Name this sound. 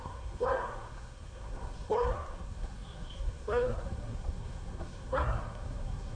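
dog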